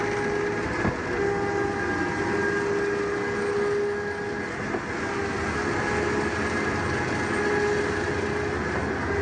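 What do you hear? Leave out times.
Putzmeister 24Z concrete pump running under load as it pumps concrete up a high-rise line: a steady engine and hydraulic whine.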